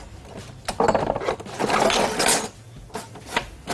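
Kitchen utensils and dishes clattering and knocking as someone rummages through them on a countertop, busiest from about a second in until past the middle.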